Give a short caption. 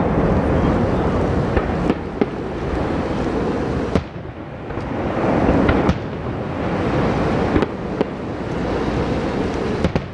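Professional aerial fireworks display: shells bursting with sharp bangs, often several in quick succession, over a continuous rumble and crackle that swells and dies away between salvos.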